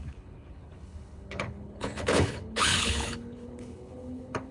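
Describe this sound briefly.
Hand ratchet wrench clicking in short runs as bolts are worked loose on a pickup truck's bed and taillight mount. Scattered sharp clanks and knocks of metal tools and parts come between the runs.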